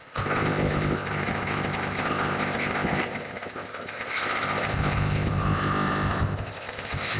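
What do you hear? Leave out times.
A fainter engine hum.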